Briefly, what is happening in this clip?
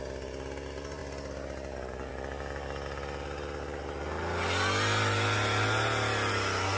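Power string trimmer running and cutting through thick pond-edge weeds.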